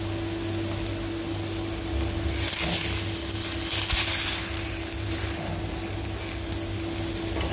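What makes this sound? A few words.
frying food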